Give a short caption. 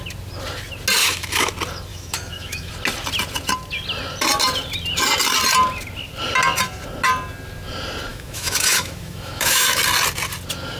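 Mason's trowel scraping and clinking against concrete blocks and mortar as a block course is laid: irregular scrapes and taps.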